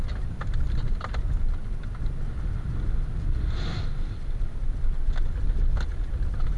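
Ford Super Duty pickup driving through a mud hole, heard from inside the cab: a steady low engine and drivetrain rumble with scattered knocks and jolts from the rough ground. About three and a half seconds in, a brief rush as mud and water spray over the windshield.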